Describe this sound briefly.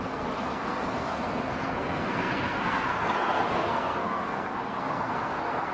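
Road traffic passing close by: car tyre and engine noise that swells and eases a few times without a break.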